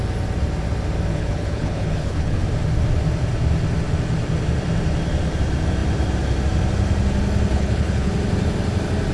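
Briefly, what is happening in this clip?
Mercedes-Benz Citaro C2 LE city bus's Euro 6 diesel engine running steadily.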